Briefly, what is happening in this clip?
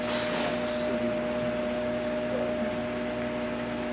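A steady electric motor hum holding several fixed pitches at an even level, with a few brief rustles.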